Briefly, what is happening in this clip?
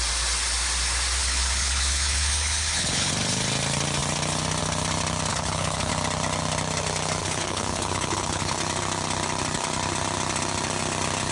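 Pneumatic jackhammer drill running continuously as it bores a soil-nail hole into an earth slope through a long steel drill rod, alongside an engine-driven machine.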